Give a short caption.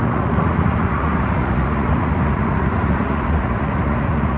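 Steady outdoor city background noise: a constant low rumble and hiss with no distinct events.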